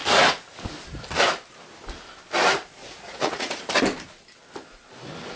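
Razor knife slicing through carpet and its backing in five short cutting strokes over about four seconds.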